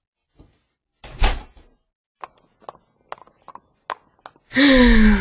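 A single thud about a second in, then a few faint taps, then near the end a loud, breathy sigh from a voice, its pitch falling.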